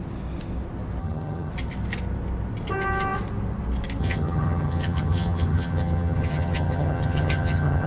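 Kitchen knife cutting through a raw onion held in the hand, a series of short crisp cuts. About a third of the way in a brief high-pitched tone sounds, and a low steady hum joins in past the middle.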